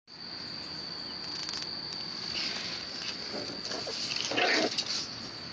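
A puppy barking once, short and sharp, about four and a half seconds in, with a few faint clicks before it, over a steady high-pitched tone.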